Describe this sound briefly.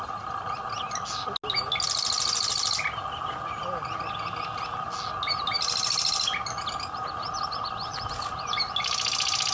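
Marsh wren singing.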